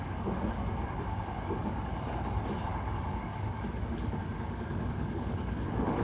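Steady rumble of a train running along the track, heard from inside the carriage, with a few faint clicks.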